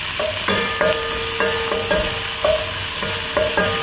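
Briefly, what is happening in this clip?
Sliced onions sizzling steadily in hot oil in a wok, stirred with a wooden spatula that taps and scrapes against the pan now and then.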